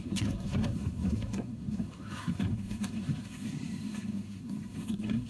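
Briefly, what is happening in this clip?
Hands twisting a wet cheesecloth bag of ricotta curds in a plastic colander to wring out the whey: irregular soft clicks, knocks and rustles of cloth and plastic, over a low steady hum.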